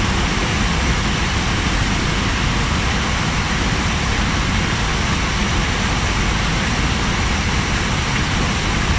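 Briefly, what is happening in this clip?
Waterfall rushing and splashing into a pool, steady throughout.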